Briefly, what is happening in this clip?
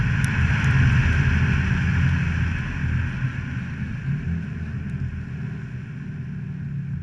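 VW Golf Mk7 GTD's 2.0-litre four-cylinder turbodiesel heard through a Cobra Sport stainless steel performance exhaust, revving up with rising pitch.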